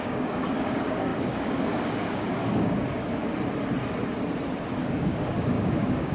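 Steady rushing noise of jet airliner engines on landing and approach, mixed with wind buffeting the microphone.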